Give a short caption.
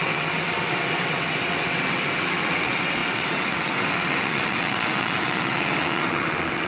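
Diesel engine of a large John Deere farm tractor idling steadily.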